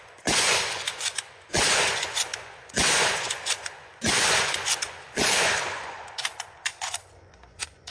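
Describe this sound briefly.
Lee-Enfield No. 4 Mk I bolt-action rifle in .303 British fired rapidly, ten shots.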